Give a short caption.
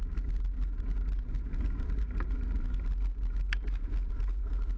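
Steady low rumble of wind and movement on the microphone of a camera riding on a mountain bike over dirt trails, with a few sharp knocks and clicks from bumps in the trail.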